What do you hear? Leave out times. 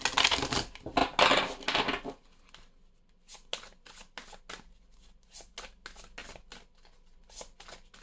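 A deck of oracle cards being shuffled by hand.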